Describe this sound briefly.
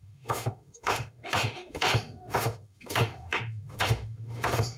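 Kitchen knife chopping on a wooden cutting board in quick, even strokes, first through broccoli stems and later through carrots.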